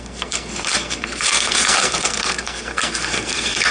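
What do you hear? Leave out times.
A paper shipping envelope is torn open and its contents handled.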